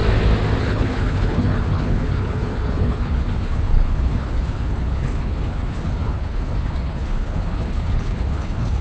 Taipei, Taiwan - Traffic noise
Traffic noise, Sony PCM D50 + Soundman OKM II